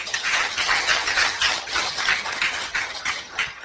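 Audience applause: many hands clapping at once, starting suddenly and keeping an even level.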